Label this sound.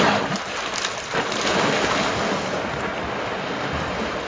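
splashing water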